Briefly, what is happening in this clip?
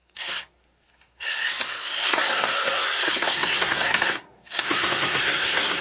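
Cordless drill driving a bugle-head screw into a wooden board. A few short clicks come first.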